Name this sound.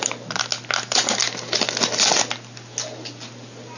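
booster pack wrapper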